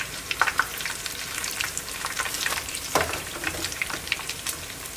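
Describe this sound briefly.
Tempura-battered potato chops deep-frying in hot oil, nearly done: a steady sizzle full of small crackles and pops.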